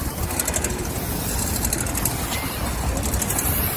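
Wind buffeting a phone's microphone on a moving bicycle: a steady, flickering low rumble.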